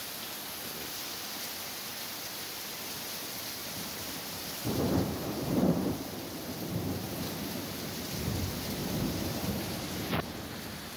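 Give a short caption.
Heavy rain pouring steadily onto a street.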